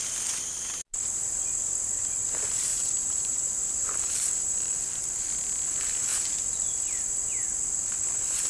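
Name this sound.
alligator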